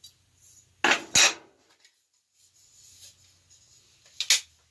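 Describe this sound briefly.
Thin sheet-metal clinking and clacking as an Altoids tin and a paint-can lid are handled and knocked together while the tin is fitted into the lid's cut-out. The clicks come in pairs.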